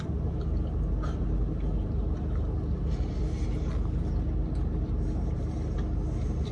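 Steady low rumble of a car's interior, with a few faint soft clicks as two people chew bites of mochi donut.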